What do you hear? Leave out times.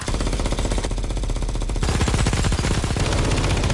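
Rapid automatic gunfire from a film's battle scene, many shots running together in dense bursts over a steady deep rumble.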